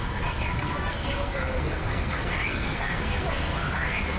Zhongshan Park, Luodong Township - in the Park
in the Park, Hot weather, Traffic Sound
Luodong Township, Yilan County, Taiwan, 27 July 2014